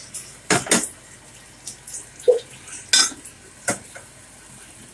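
A slotted metal spatula knocking and scraping against a stainless steel skillet: several sharp clinks, the loudest about three seconds in.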